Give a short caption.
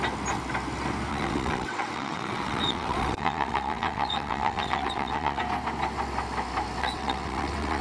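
SHANTUI DH17C2 bulldozer's diesel engine working steadily while pushing sand.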